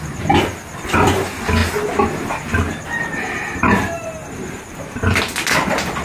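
Farm animals calling in a pig barn, amid scattered sharp knocks and rustling.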